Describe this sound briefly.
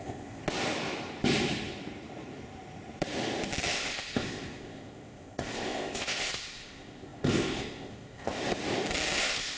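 TNT Massive Attack 13-shot firework cake firing its shots in sequence.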